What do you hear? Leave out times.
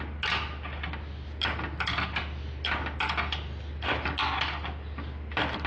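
A metal wrench clicking and clinking against the nuts of braided water-heater supply hoses as the fittings are tightened.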